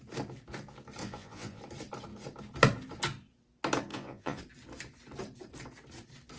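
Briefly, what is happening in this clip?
Phillips screwdriver working the screws of a desktop PC's CPU heatsink cooler: a run of light clicks and scrapes of the tool on the screws, with a few louder knocks scattered through.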